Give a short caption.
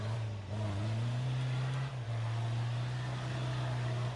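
Off-road 4x4's engine revving hard under load as it climbs a muddy slope.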